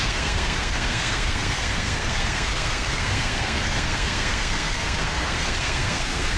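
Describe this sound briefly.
Steady rain, an even hiss with scattered light patter of drops.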